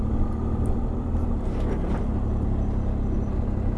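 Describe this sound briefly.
Triumph Tiger motorcycle's three-cylinder engine running steadily at low revs while the bike is ridden slowly, its note rising slightly a couple of times.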